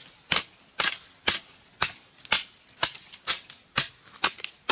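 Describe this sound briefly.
A metal hoe blade chopping into stony, packed dirt in quick, steady strokes.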